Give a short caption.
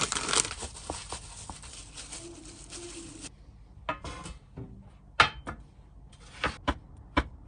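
Kitchen food preparation.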